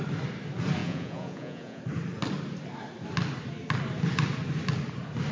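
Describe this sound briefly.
Basketball bouncing on a hardwood gym floor, echoing in a large hall.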